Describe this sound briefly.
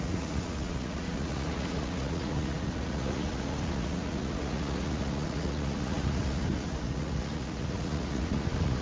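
A motor boat under way.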